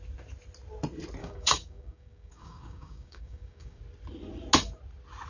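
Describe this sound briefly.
Clicks and knocks of plastic clamp-on current probes being handled: jaws snapping open and shut around a wire and the probe bodies knocking on a wooden workbench. There are about ten scattered sharp clicks.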